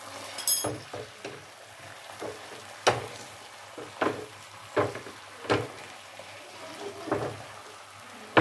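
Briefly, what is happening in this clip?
Beaten egg frying on a hot flat griddle, with a steady sizzle.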